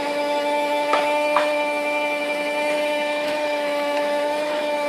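Electric forklift's drive motor whining at a steady pitch as the truck creeps forward and turns, with two light knocks a little over half a second in.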